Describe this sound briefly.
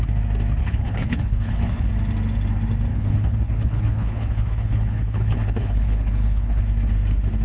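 Caterpillar hydraulic excavator's diesel engine running steadily at working speed, heard loud from inside the cab, with a few sharp knocks from the bucket and boom as it digs sand.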